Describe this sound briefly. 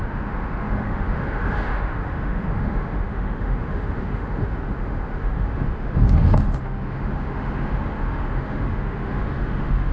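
Car driving along a road, heard from inside the cabin: steady engine and tyre noise.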